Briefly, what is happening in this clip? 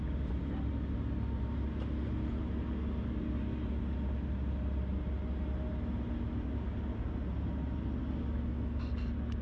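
Volvo EC140 excavator's diesel engine running with a steady deep rumble.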